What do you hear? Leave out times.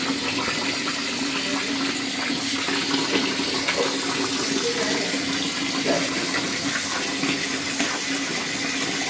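Tap water running steadily into a large clay basin while hands stir and wash the contents, with a steady low hum underneath.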